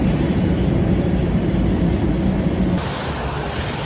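Steady noise of jet airliners on an airport apron, heaviest in the low end. About three seconds in it changes abruptly to a slightly quieter, thinner version of the same noise.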